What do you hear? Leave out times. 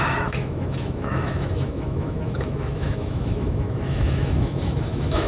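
Handling of laser-cut plywood model parts: faint rubbing and light taps as the wooden pieces are turned and fitted together.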